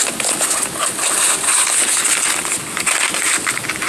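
Light rustling and crinkling with scattered small clicks as a cleaning cloth is tucked into a harmonica case and cardboard packaging is handled.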